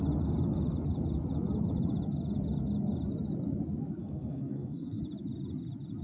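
Low rumble of a large aerial firework shell's burst dying away, with insects trilling steadily in rapid high pulses.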